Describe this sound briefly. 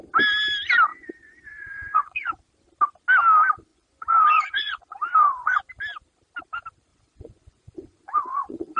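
Short-toed eagles calling at the nest as the male delivers a snake to the incubating female.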